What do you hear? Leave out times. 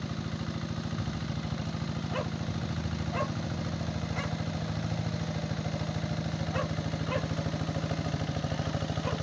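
Hand tractor's single-cylinder diesel engine running steadily under load as its cage wheels plow a flooded rice paddy, growing louder as it comes closer.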